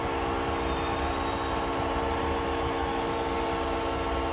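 NHL arena goal horn sounding one steady, unbroken chord of several tones, signalling a home-team goal, over a cheering crowd.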